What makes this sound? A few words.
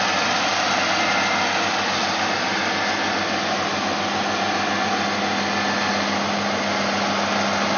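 combine harvester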